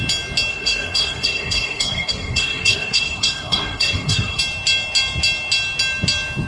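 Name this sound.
freight train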